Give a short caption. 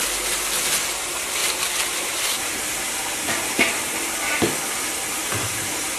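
A metal pot lid clanks down onto a large cooking pot.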